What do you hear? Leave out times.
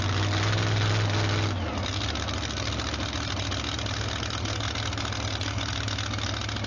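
Supercharged engine of a modified two-wheel-drive pulling truck running at full throttle with wavering, high revs as it drags the sled.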